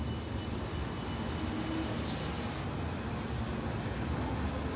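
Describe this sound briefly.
City street traffic noise, steady throughout.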